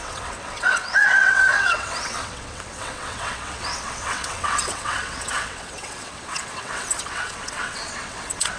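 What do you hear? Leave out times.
Close-up eating sounds: chewing and a knife tapping and slicing raw meat on a wooden chopping board, with small scattered clicks.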